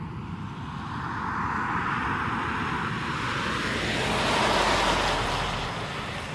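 Mazda 6 wagon driving past: road and engine noise swells to a peak about halfway through, then fades as the car pulls away.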